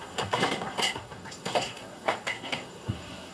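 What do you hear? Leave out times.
A light click.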